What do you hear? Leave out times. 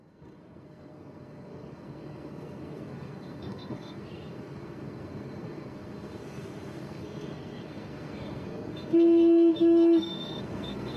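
Busy street traffic din fading in, with scattered faint horn toots.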